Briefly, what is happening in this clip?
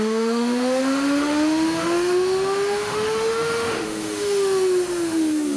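Stage 3 Kawasaki Ninja H2's supercharged inline-four engine making a dyno run.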